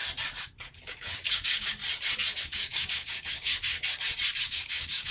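Hand sanding with 220-grit sandpaper on a backer, rubbed back and forth over the wooden fore end of a Winchester 1906 .22 pump rifle. It makes an even, quick scratching of about four to five strokes a second, with a brief pause about a second in.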